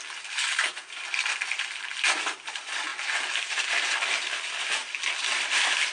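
White wrapping crinkling and rustling as it is handled and pulled off a handbag chain strap, with a sharp click about two seconds in.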